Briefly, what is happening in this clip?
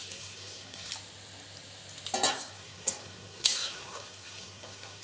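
Metal spatula stirring chicken curry in an iron kadai, with irregular clinks and scrapes against the pan over a faint sizzle of the simmering gravy.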